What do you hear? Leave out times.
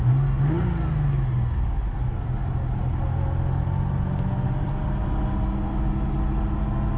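Ferrari Dino 246's V6 engine running under way, heard from inside the cabin.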